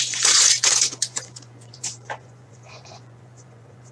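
Hockey trading cards being flicked and shuffled through by hand: a quick run of sharp clicks and rustles in the first second and a half, then a few scattered clicks.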